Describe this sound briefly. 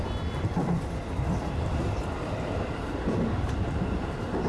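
JR West 207 series electric multiple unit running at speed, heard from the driver's cab: a steady rumble of wheels on rails with a humming tone underneath.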